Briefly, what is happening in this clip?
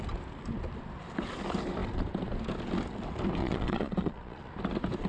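Okai ES400A electric scooter ridden over a bumpy dirt track: tyres crunching over loose dirt and the scooter knocking and rattling over the bumps, with wind buffeting the microphone.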